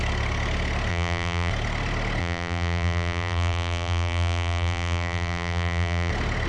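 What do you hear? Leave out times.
Case 830 tractor engine running steadily, heard close to its upright exhaust stack while the tractor works with its loader and bale spear.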